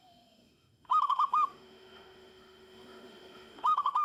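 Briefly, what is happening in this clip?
Zebra dove (perkutut) cooing.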